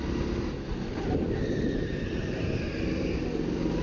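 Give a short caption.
Go-kart engine running at race pace under the driver, its pitch rising and falling through the corners, with the engines of other karts on the track mixed in.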